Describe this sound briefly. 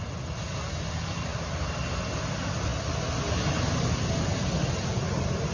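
Steady outdoor background noise: a low rumble under an even hiss, slowly growing louder.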